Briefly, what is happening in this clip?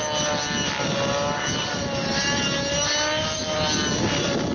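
Radio-controlled helicopter flying aerobatics: a steady whine from its motor and rotor that wavers up and down in pitch as it manoeuvres.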